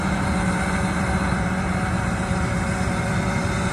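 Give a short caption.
John Deere 9770 combine and a John Deere tractor pulling a grain cart, their diesel engines running together in a steady drone with a strong low hum.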